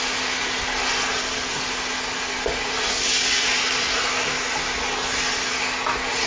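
Duck pieces frying in curry in a pan while being stirred: a steady sizzle with the utensil scraping through, and a sharp knock against the pan a couple of times, over a steady low hum.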